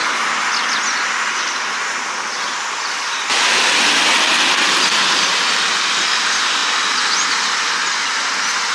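Steady outdoor background noise, an even hiss with no distinct events, which steps up in level about three seconds in.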